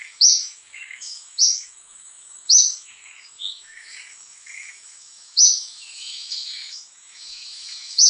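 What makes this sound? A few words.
bird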